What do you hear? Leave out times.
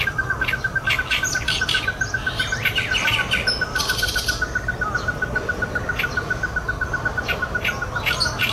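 Ruddy-breasted crake calling.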